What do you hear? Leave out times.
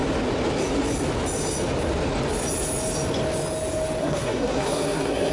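Freight train of autorack cars rolling across a steel girder railway bridge overhead, a loud steady rumble of wheels on rail.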